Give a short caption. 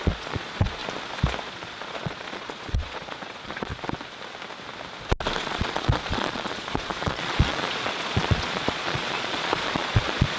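Rain falling steadily, with large drops landing in irregular dull thuds.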